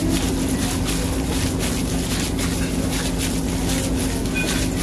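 Raw minced beef squishing wetly as a gloved hand kneads it in a stainless steel bowl, in soft irregular strokes, over a steady low machine hum.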